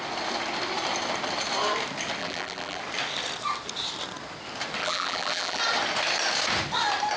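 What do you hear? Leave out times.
Plastic wheels of a baby walker rolling and rattling over a hardwood floor.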